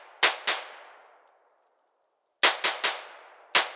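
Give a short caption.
Semi-automatic 5.56 mm AR-15 rifle firing a long string of rapid shots, each trailing off in an echo.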